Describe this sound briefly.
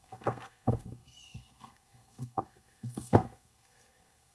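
Plastic-framed HEPA cabin air filters being handled.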